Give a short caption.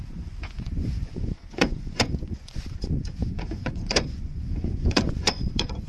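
Stainless-steel telescoping boarding ladder under a boat's swim platform being pulled out and unfolded: a run of metal clicks and clanks.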